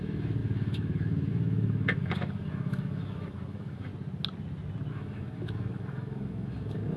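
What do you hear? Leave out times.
Engine of a passing motor vehicle running.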